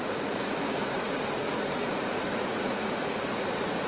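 Steady, even hiss of background noise, with no distinct pen strokes or other events standing out.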